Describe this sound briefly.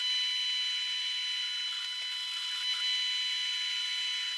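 Pillar drill running with its twist drill boring into a steel plate, a steady whine over a cutting hiss.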